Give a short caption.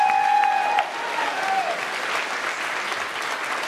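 Audience applauding and cheering.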